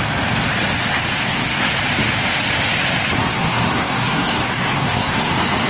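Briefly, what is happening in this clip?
Steady, unbroken noise of coal pouring from a shiploader spout into a bulk carrier's cargo hold while the loading machinery runs.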